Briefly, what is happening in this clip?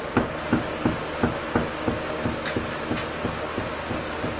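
Hammer tapping on wood bracing.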